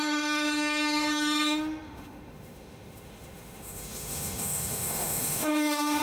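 Indian Railways express train horn sounding two long blasts, the first about two seconds long and the second starting near the end, over the growing rumble of the approaching train. The second blast dips slightly in pitch at its end as the train closes in.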